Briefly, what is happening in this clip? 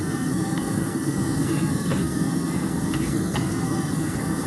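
A metal spatula scraping and clanking against a large steel wok as fried rice is tossed and stir-fried, with frequent sharp knocks.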